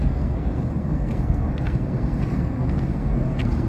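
Steady low rumble of outdoor background noise, with a few faint footsteps on asphalt.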